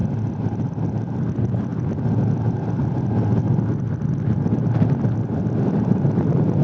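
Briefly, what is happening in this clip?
Strong wind rushing steadily over the camera microphone on a moving motorcycle, mixed with the bike's engine and road noise.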